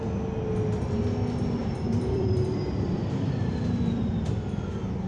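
Inside a KMB Alexander Dennis Enviro500 MMC double-decker bus moving on the road: steady engine and road rumble, with a thin whine that slowly falls in pitch.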